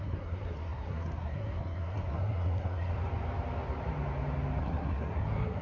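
Steady low rumble of motor traffic, with a faint engine hum in the middle.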